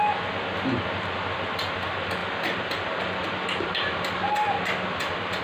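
Light, sharp clicks, about three a second and unevenly spaced, starting about one and a half seconds in, over a steady low hiss. A brief high peep comes near the start and another shortly before the end.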